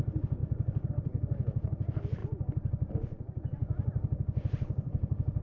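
Yamaha XSR155's single-cylinder engine running while riding, its exhaust pulsing in an even rapid beat, with a brief dip in loudness a little past halfway.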